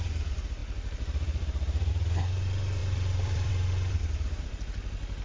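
Kawasaki Ninja 300's parallel-twin engine running at low revs while the bike rides slowly over a rough, muddy dirt track. The engine note dips about half a second in and again near the end as the throttle eases.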